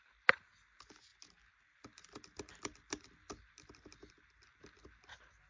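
Handling noise: one sharp click about half a second in, then from about two seconds in a run of irregular taps and knocks, over a steady faint hiss.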